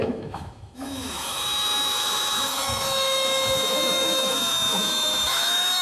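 Trim router running at speed and cutting into a wooden board, a steady high whine over a hiss of cutting. It comes in about half a second in and holds level.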